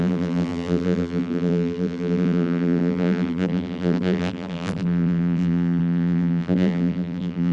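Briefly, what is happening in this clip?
Snowmobile engine revving up and down repeatedly as the throttle is worked.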